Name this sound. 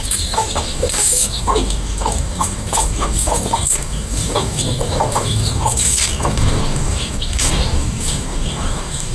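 chicken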